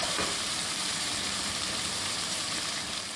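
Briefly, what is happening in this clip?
Loud, steady hiss and sizzle of water steaming in a hot cast-iron skillet of burger patties, the steam melting the cheese on top.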